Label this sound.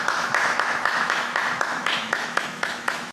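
horse hooves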